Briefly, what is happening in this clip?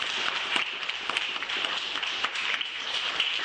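An audience of children applauding, with dense, steady clapping throughout.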